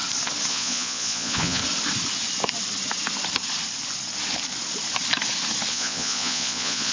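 Tall grass rustling and swishing against bodies and bags as people push through it on foot, a steady hiss with scattered small clicks and knocks.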